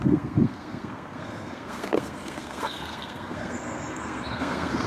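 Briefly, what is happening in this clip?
A wooden square being handled against a tree trunk.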